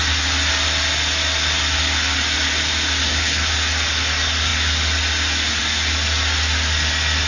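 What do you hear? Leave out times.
Continuous hiss of a pressurized sprayer wand misting cleaning solution onto carpet, with a steady low hum underneath.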